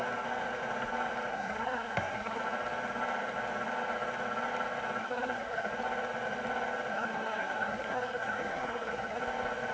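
Electric tilt-head stand mixer running at a steady speed, its motor humming as the beater works the potato lefse dough. A single click about one and a half seconds in.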